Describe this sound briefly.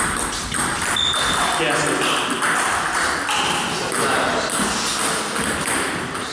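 Table tennis ball clicking sharply off the bats and the table during rallies, with short pauses between points. Indistinct voices of people talking carry on in the background.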